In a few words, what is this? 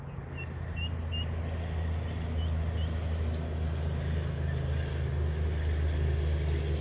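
engine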